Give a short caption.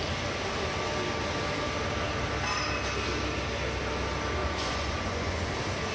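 İZTES 300 automatic band saw running and cutting through a bundle of steel tubes under coolant.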